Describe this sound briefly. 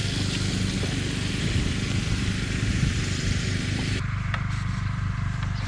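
An engine runs steadily with a low, pulsing drone.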